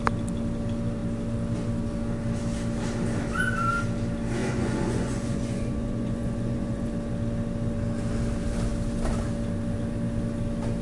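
Steady mechanical hum of running reef-aquarium equipment, with one sharp click about half a second in and a brief high chirp around three and a half seconds in.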